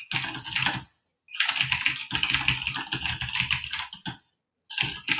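Typing on a computer keyboard: fast runs of key clicks in three bursts, broken by short pauses about a second in and just before four and a half seconds in.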